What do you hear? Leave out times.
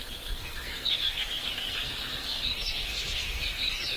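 Several songbirds singing at once in spring, a dense chorus of overlapping chirps, trills and whistles that never stops. Beneath it a low rumble swells and fades several times.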